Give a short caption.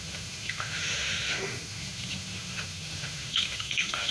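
Close-miked chewing of rice and egg curry eaten by hand, with many short mouth clicks and smacks at irregular intervals over a low steady hum.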